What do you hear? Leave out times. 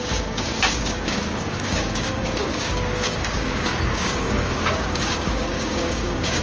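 Food-stall kitchen noise at a hot griddle.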